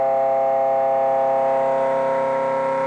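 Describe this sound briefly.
Home-built pulse motor running at low speed, giving a loud, steady, pitched whine with many overtones as its coil is pulsed.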